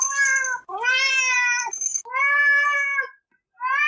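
Domestic cat meowing four times in a row, each meow under a second long, the last one shorter. A high, bright shimmering tone runs over the first meow.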